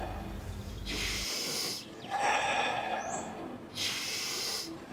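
A person doing rhythmic forceful breathing, the 'fire breath' practice. Each cycle is a sharp, intense inhale followed by a longer relaxed exhale, repeating about every three seconds, about two full cycles.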